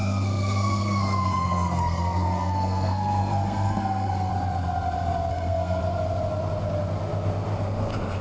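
Fire engine siren in one long wail that falls slowly in pitch, then starts rising again near the end, over the truck's low engine drone.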